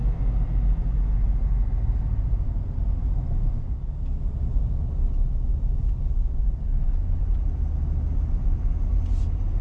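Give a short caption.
Inside the cab of a 2023 Ford Super Duty pickup on the move: a steady low rumble of engine and tyre noise.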